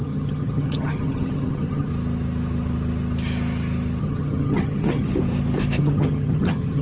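Toyota Corolla T-Sport's VVTL-i four-cylinder engine idling steadily. From about four and a half seconds in comes a quick run of sharp clicks and clunks as the six-speed gear lever, fitted with a quick-shift kit and stiffened linkage bushes, is snapped rapidly through the gates.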